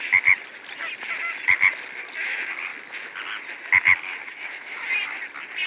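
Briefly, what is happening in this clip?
A flock of greater flamingos with lesser flamingos, feeding and calling: dense, overlapping goose-like honking and gabbling.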